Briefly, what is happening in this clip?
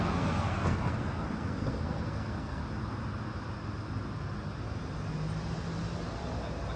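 Road traffic ambience.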